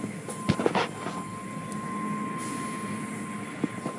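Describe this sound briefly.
Automatic car wash machinery running.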